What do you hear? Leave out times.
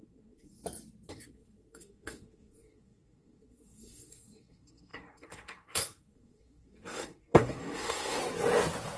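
A metal fork stirring flour and spices on a ceramic plate.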